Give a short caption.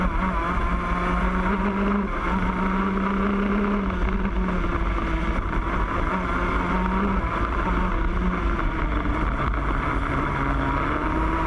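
Shifter kart's two-stroke engine running hard, recorded from on board the kart, its pitch rising and falling in steps as it accelerates and slows through the corners.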